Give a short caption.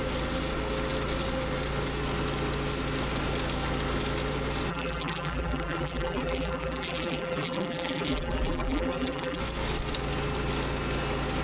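Walk-behind power rake (dethatcher) working a lawn: its small engine runs at a steady speed while the tines rake through the grass.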